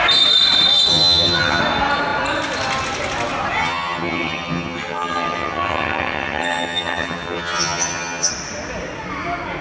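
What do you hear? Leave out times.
Basketball dribbled and bouncing on a hard court in a large covered hall, with scattered knocks of the ball and footsteps.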